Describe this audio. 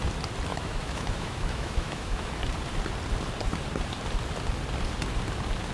Soundscapes > Nature
2025 09 08 05h00 Gergueil in combe de poisot - Vorest valley ambience
Subject : Ambience recording of the forest. Inside a "combe" (bottom of valley) forest. Microphone was under a bolder/rock with a tree ontop a few meters from the path. Date YMD : 2025 September 08, 05h00 Location : Gergueil 21410 Bourgogne-Franche-Comté Côte-d'Or France. Hardware : Zoom H2n XY mode. Small rig magic arm. Weather : Rain. Processing : Trimmed and normalised in Audacity. Zoom was set at 6gain, added a little in post. Notes : Nothing of significance, I don't hear many animals sadly. There is a thunderstorm and heavy rain in the recording.
ambience, 21410, combe, downpour, H2n, Tascam, Gergueil, rain, valley, nature, ambiance, Zoom, night, forest, field-recording, France, country-side, XY, Cote-dor, rural